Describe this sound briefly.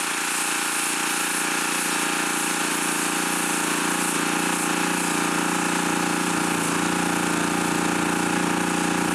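Pressure washer running steadily, its high-pressure water jet hissing and spattering against the flesh side of a muskrat pelt as it blasts off fat and tissue.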